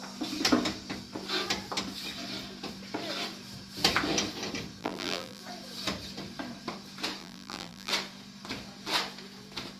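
Long thin rolling pin knocking and rolling on a round wooden board as flatbread dough is rolled out thin, about two sharp clacks a second, over a steady low hum.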